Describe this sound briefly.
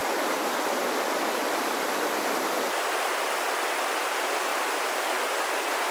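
Whitewater rushing steadily over a river standing wave, an even hiss-like rush of water with little deep rumble.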